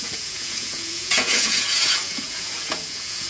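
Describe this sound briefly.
Long metal ladle stirring chicken pieces frying in a large aluminium pot, with irregular scrapes and clinks of the ladle against the pot over a steady sizzle of hot oil.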